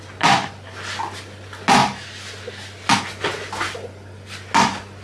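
A small toy ball thrown against a hard surface and caught: four sharp knocks, spaced one to two seconds apart, with a few lighter taps between them.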